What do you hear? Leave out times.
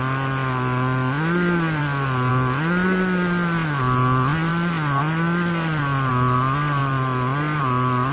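Two-stroke chainsaw ripping a log lengthwise in a chainsaw mill, running under load.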